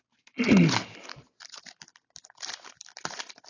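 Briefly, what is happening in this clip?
Foil packs of Panini NBA Hoops basketball cards being torn open and crinkled by hand, in repeated bursts of ripping and rustling with brief pauses between them.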